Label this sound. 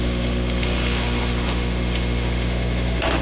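liquid pouring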